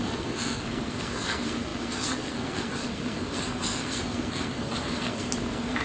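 Felt-tip marker writing on a paper index card: a series of faint, short scratchy strokes as a word is written.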